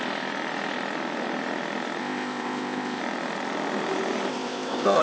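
Steady engine and road noise from a vehicle driving slowly along a city street, with traffic around it.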